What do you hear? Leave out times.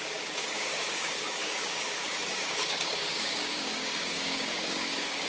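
Steady background hum of a motorcycle workshop.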